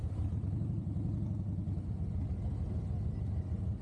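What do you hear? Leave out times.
Harley-Davidson motorcycle's V-twin engine running at low speed through city traffic, a steady low engine note heard from the bike itself.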